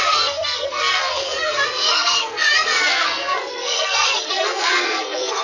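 A group of young children's voices chattering and calling out over one another, with no single clear speaker.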